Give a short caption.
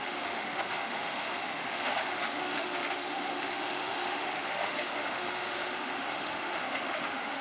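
Kubota KX91-3 mini excavator's three-cylinder diesel engine running steadily, with scattered sharp clanks and knocks in the first part.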